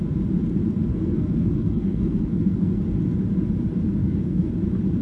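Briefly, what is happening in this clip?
Steady low rumble inside the cabin of a Boeing 737-800 in flight: its CFM56-7B jet engines and the airflow over the fuselage, with a faint steady tone above the rumble.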